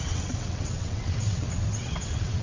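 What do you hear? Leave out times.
A run of short, high-pitched chirping calls repeating over a steady low outdoor rumble.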